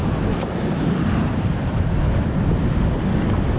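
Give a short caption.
Sea surf breaking and washing against shore rocks, with wind buffeting the microphone.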